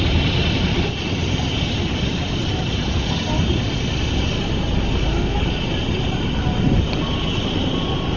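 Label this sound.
bus engine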